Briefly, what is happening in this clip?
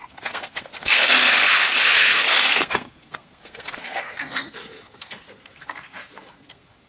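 Small metal clicks and taps from a steel ruler and a bolted square steel bar being handled at a steel bench vise.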